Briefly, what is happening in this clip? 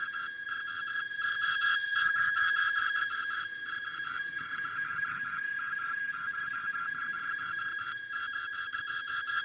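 HELL80 (Hellschreiber) digital-mode signal received over shortwave: a single tone keyed rapidly on and off into a stuttering buzz as it spells out text, over shortwave hiss, slowly swelling and fading.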